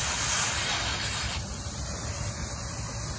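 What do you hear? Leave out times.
Garden-hose spray nozzle on its cone setting hissing as the water splashes over a head of cabbage being rinsed.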